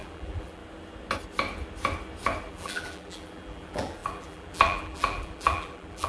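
Knife slicing tomatoes on a chopping board: sharp knocks of the blade hitting the board, two to three a second, in runs with a short pause about halfway through.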